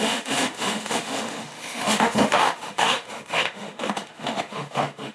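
A cardboard parcel being cut open with a blade, in repeated back-and-forth scraping strokes.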